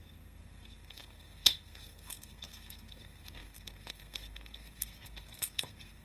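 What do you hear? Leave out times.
Handling of a small leather card holder: faint rubbing and rustling of the leather.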